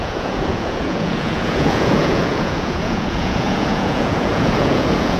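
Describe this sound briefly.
Small ocean waves washing onto a sandy beach.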